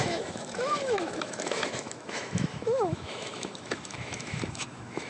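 A young child's short wordless vocal sounds, three brief rising-and-falling calls, over light clicking and rattling from a small bike with plastic training wheels rolling on concrete.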